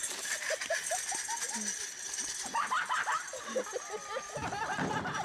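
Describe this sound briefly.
People laughing and whooping in short bursts.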